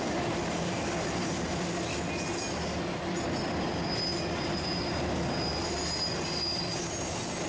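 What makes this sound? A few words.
train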